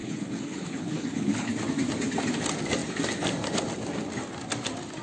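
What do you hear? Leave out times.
Plastic shopping cart being pushed over a tiled floor.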